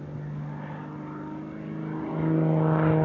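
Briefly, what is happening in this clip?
Extra 330SC aerobatic monoplane's six-cylinder Lycoming engine and propeller droning through a display routine, the pitch shifting as power and airspeed change. Late on, the note drops steadily as the aircraft passes by.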